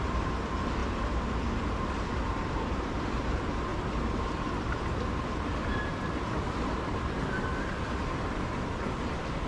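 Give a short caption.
Escalator running: a steady mechanical rumble with a faint constant hum, heard while riding it.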